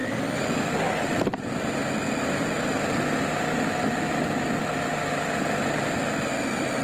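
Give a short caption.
Small electric motor of a WLtoys K989 RC car whining as it drives, its pitch rising and falling with speed, over a steady rush of drivetrain and tyre noise on concrete, picked up by a camera mounted on the car. The sound drops out briefly several times.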